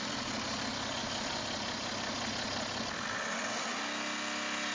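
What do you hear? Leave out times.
BMW 530d's six-cylinder inline turbo diesel idling just after being started, heard from the open engine bay.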